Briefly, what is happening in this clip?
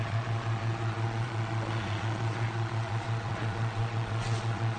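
A steady low mechanical hum with a few fainter steady tones above it, like a ventilation fan or air-conditioning unit running, with a few faint brief rustles.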